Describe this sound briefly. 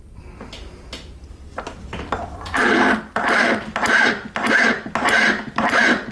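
A mallet taps a ring on a steel ring mandrel in quick bursts of strikes, rounding the band to shape. The taps thin out to scattered knocks.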